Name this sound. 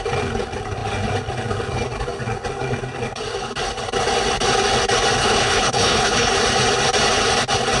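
car interior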